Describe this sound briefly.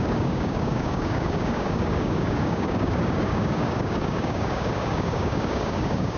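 Steady rushing noise of wind on the microphone over the river rapids below.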